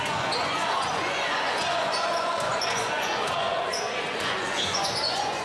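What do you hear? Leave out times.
Spectators' chatter filling a gymnasium during a basketball game, many voices overlapping, with a basketball bouncing on the hardwood court at intervals.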